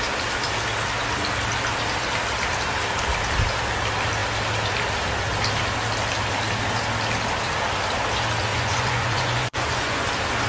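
Steady rain falling. The sound cuts out for an instant about nine seconds in.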